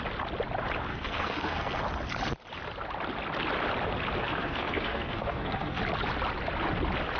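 Seawater lapping and splashing right against a hand-held action camera held at the surface, a dense crackling wash. The sound drops out abruptly for a moment about two and a half seconds in.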